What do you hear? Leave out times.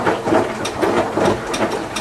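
Samsung Eco Bubble front-loading washing machine tumbling a load of clothes in its drum.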